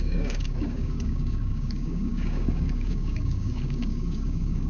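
Boat motor idling in neutral, a steady low rumble, with a few faint clicks from the landing net being handled.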